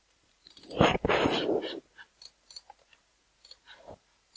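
Computer keyboard typing and mouse clicks, as short scattered clicks, with a louder second-long rush of noise about a second in.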